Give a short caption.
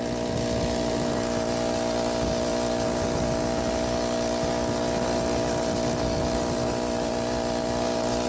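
49cc four-stroke motorized bicycle engine running steadily.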